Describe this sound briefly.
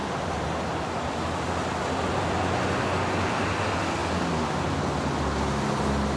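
City side-street traffic on a wet road: passing cars with tyre hiss on wet pavement over a low engine hum.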